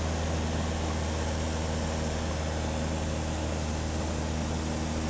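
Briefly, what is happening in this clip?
Cessna 150's four-cylinder Continental O-200 engine and propeller droning steadily, heard from inside the cockpit.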